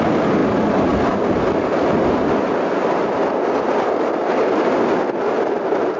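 Boeing 737 airliner's jet engines, a loud steady rush of engine noise as it rolls along the runway after landing.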